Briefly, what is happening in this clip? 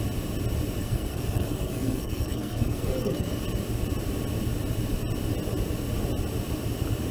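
Steady low hum and hiss of background room noise.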